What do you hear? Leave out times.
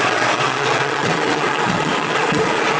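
Laqulito robot vacuum cleaner running across a wooden floor: a steady motor whir and hum, with a few short light knocks as it moves along.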